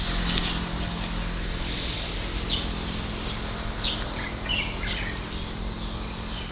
Birds singing, Traffic Sound, Abandoned military base